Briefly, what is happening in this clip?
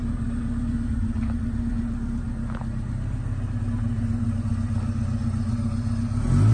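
1983 Alfa Romeo Spider Veloce's 2.0-litre twin-cam four-cylinder engine idling steadily on its own, foot off the gas, as it warms after a cold start.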